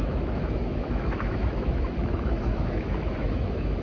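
Steady low rumble of wind buffeting the microphone, with water lapping in small splashes against a concrete seawall.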